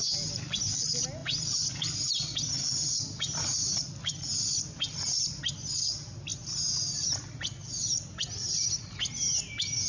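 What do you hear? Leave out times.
Infant macaque crying.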